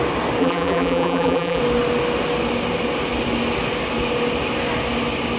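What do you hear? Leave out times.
A Taiwan Railway EMU900 electric multiple unit moving along the platform as it departs, with the steady hum and whine of its electric drive over the rumble of its wheels on the rails.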